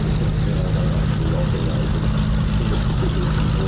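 Piston aero engine of a propeller-driven warbird running steadily at low power, a deep even drone.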